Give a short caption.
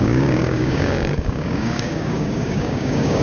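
A pack of dirt bike engines revving and accelerating hard, with the rider's own engine loudest; the pitch keeps rising and falling through the gear changes.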